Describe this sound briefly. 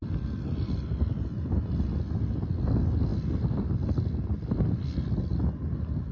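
Wind buffeting the microphone outdoors: a loud, uneven low rumble that swells and eases.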